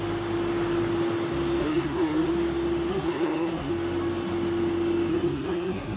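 Airbus A330-300 taxiing, its twin General Electric CF6-80E1 turbofans running at idle: a steady rushing noise with a steady hum.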